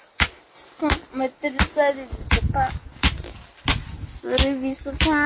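A steady series of sharp blows, about one every two-thirds of a second, like a tool striking in a regular rhythm. A high-pitched voice is heard between the blows.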